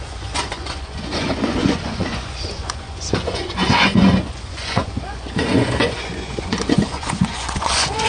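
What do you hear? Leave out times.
Shovels scraping into loose soil and dropping it into a grave.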